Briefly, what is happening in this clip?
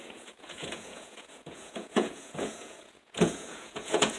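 Knife cutting through a baked pizza on its cardboard base.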